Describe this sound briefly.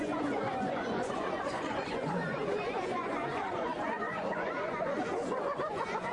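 Many voices talking at once: a crowd's chatter, steady throughout, with no single voice clear enough to make out.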